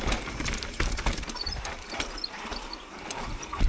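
Mountain bike descending a rough trail: the bike rattles with irregular clicks and knocks over a low rumble of tyres and wind.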